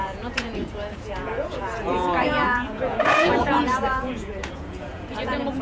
It was recorded at the terrace cafeteria of the faculty of Philosophy and Letters. We can hear different types of conversation between different students and there are little noises in the background, but the main source of noise is the one that are making the students talking. We can also hear them taking and putting back their glasses and cans on the table.
Recorded with a Zoom H4n.